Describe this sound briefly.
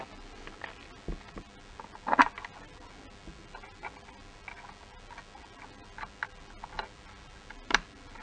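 Scattered small clicks and light knocks from hands handling a Mercedes W212 steering wheel and its plastic trim parts. Three of them stand out as sharper knocks.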